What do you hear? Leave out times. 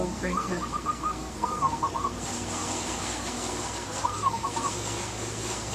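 A bird calling faintly in the background: short trilled calls, about four at irregular intervals, over a low steady hum.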